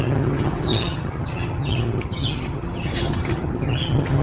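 Small birds chirping: a quick, irregular series of short high chirps, several each second, over a faint steady low hum.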